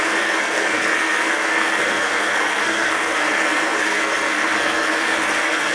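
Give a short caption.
Deckel FP1 milling machine running.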